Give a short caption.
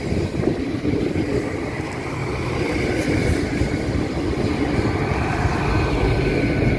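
Hitachi Class 800 bi-mode train pulling away on its underfloor diesel engines.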